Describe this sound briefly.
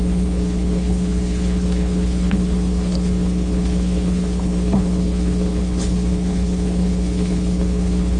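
Steady electrical mains hum with a buzzy stack of overtones, picked up through the recording's sound system.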